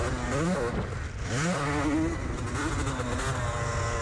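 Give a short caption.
Honda CR250 two-stroke single-cylinder motocross engine heard from on the bike, its pitch climbing and dropping again and again as the rider accelerates and backs off around a dirt track.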